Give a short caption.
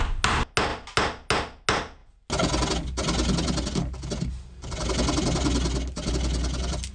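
Hammer driving a wooden dowel into a stack of glued plywood discs.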